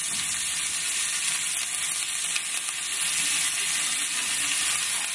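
Steady sizzle of sliced onion, tomato and green chillies frying in oil in an aluminium pan, as a handful of vallarai keerai (Indian pennywort) leaves is added to the sauté.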